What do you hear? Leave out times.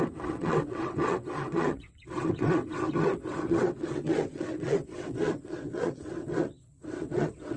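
Handsaw cutting through a board with quick back-and-forth rasping strokes.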